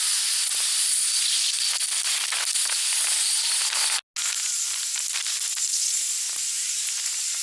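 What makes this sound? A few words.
hiss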